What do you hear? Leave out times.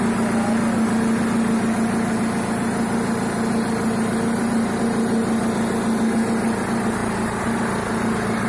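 Electric concrete needle vibrator running: its motor drives a flexible shaft to a poker that compacts fresh concrete among the reinforcement bars. A steady, loud mechanical hum with a strong low tone.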